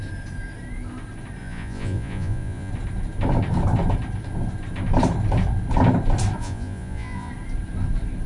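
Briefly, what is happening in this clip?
Tram running along its rails, heard from the front of the car.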